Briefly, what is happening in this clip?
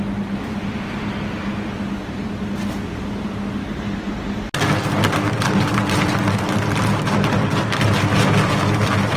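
Electric arc furnace running on UHP graphite electrodes: a loud, steady electrical hum of the arc with a rough crackle.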